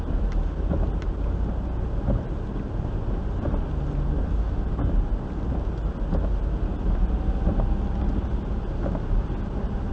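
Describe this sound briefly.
Land Rover heard from the cabin while driving through shallow floodwater: a steady low rumble of engine and tyres, with water sloshing and splashing under the wheels.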